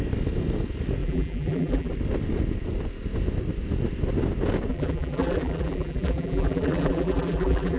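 Wind buffeting the microphone of a moving motorcycle, a steady, dense rumble, with the bike's engine running underneath.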